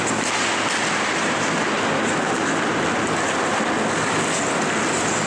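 Steady din of an ice hockey game in an indoor rink: skates scraping and carving the ice, with a few faint knocks of sticks and puck, over a low hum.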